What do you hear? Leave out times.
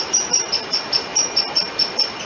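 Red squirrel scolding an intruder.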